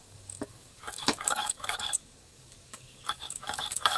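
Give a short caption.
A stone grinding roller is worked back and forth over soaked red lentils on a wooden board, scraping and knocking as the dal is ground to a coarse paste. Bangles on the grinder's wrists clink with each stroke.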